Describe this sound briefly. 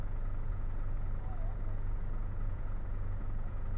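Hino truck's diesel engine idling steadily, heard from inside the cab as an even low hum.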